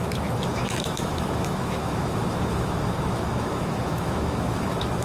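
A kitten crunching dry cat kibble: a few quick, crisp crunches about a second in and another cluster near the end, over steady background noise.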